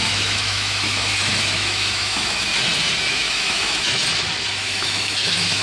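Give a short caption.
Screw-counting packaging machine running: its vibratory bowl feeders hum steadily while screws rattle along the bowl tracks.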